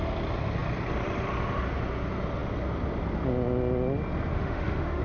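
Motorcycle riding at a steady speed: engine and wind noise, even in level throughout, with a short pitched sound about three and a half seconds in.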